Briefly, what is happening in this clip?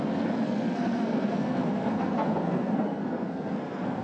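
Tatra T3 tram running along the rails just ahead, a dense rough rumble and rattle throughout.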